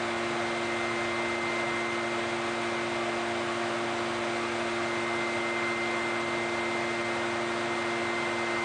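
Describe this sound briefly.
Echo backpack leaf blower's two-stroke engine and fan running at a constant speed, a steady whine with no change in pitch.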